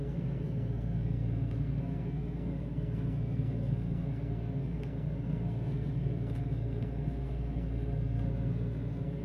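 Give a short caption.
A steady low mechanical hum made of several constant tones, running evenly without change.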